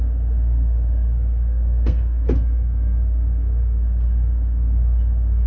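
Two short plastic clacks about half a second apart as the lid of a Kuppet twin-tub portable washing machine is lifted, over a steady low hum.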